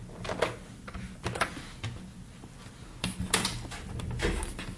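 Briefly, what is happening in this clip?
Scattered clicks and taps in small clusters, like keystrokes on a computer keyboard.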